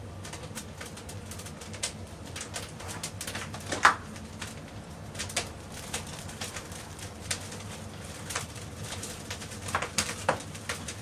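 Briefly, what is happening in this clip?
Dry twigs and brushwood burning in an open wood fire, crackling with irregular sharp pops and snaps.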